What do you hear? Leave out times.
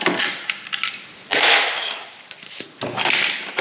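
Socket wrench working the 13 mm bolts of a racing kart's steering wheel: irregular ratcheting clicks and metal clinks.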